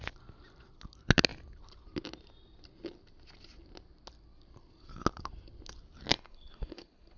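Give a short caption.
Hard slate-clay pieces being bitten and chewed close to a small microphone held at the mouth.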